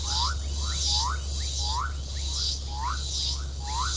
Paz de Ariporo, Casanare, Colombia - AL lado de la carretera
Varios Grillos y sapos al lado de una carretera.
4 June